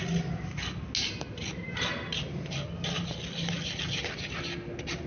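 Spoon scraping and pressing blended raw-mango pulp through a fine metal mesh strainer: an irregular run of rasping strokes, with one sharp knock about a second in.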